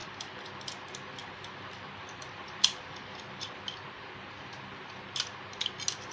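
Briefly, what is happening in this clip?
Small metallic clicks and ticks of brass terminal screws and switch parts being handled and fitted on a switchboard.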